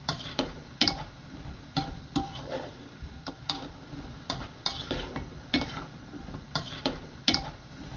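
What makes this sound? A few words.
stirring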